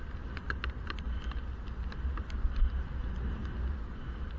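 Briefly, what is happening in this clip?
Bicycle ride in the rain heard from inside a helmet-mounted action camera's waterproof case.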